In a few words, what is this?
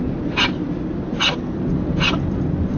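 dog breathing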